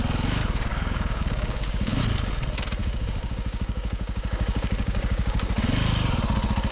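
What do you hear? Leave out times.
Dirt bike engine heard close up from a helmet camera while riding.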